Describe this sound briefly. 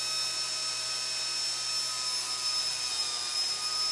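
3D-printed PLA 120 mm fan blade spun by a brushless racing-drone motor near its top speed of about 7,600 RPM. It makes a steady high whine with several fixed tones over a rush of moving air.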